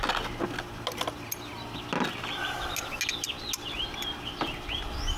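Hand tools clicking and knocking at a socket extension in a spark plug well, scattered irregular taps. A few bird chirps come in around the middle.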